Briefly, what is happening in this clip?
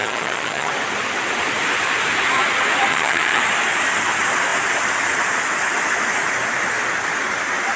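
Water rushing over rocks in a small stream cascade into a pool.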